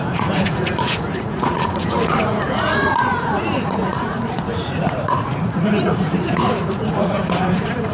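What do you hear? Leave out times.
Pickleball paddles striking plastic balls: sharp pops at irregular intervals.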